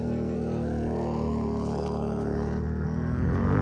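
Side-by-side UTV engine running steadily, then rising in pitch near the end as it revs.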